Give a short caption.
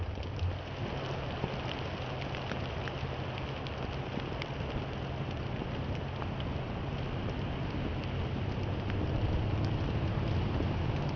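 Steady rain falling, with many small drop ticks through it.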